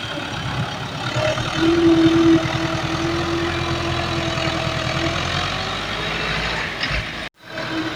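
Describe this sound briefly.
Fiat 640 tractor's diesel engine running steadily and faintly while the tractor pushes earth with its front blade.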